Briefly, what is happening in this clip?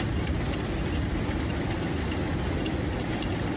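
Steady rain in a thunderstorm, with a low rumble underneath and scattered drops ticking close by.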